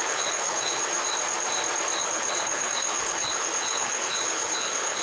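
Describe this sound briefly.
Insects trilling.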